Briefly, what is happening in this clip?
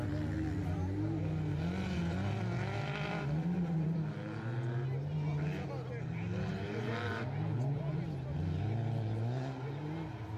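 Off-road racing buggy's engine revving up and down over and over as it is driven round a dirt track.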